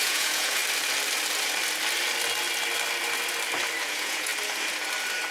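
Onions sizzling in a frying pan while double cream is poured in and a wooden spatula scrapes and stirs: a steady frying hiss with fine scraping clicks, easing slightly as the cream goes in.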